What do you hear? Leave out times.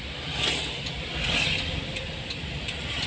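Steady low road and engine rumble heard inside a moving car, with the hiss of passing traffic swelling up briefly a few times.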